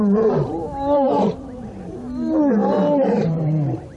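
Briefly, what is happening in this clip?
Lioness roaring.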